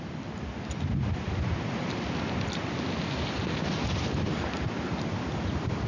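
Wind buffeting the microphone in uneven gusts, louder from about a second in, with faint scattered crackles.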